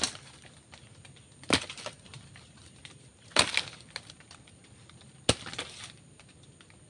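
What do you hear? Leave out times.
Sharp knocks of a hand blade chopping bamboo.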